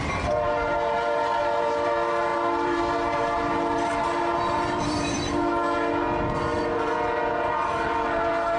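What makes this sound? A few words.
train horn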